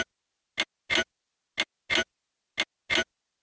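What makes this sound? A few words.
clock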